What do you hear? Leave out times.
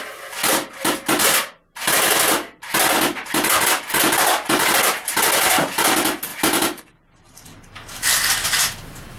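Homemade CO2-powered air submachine gun firing.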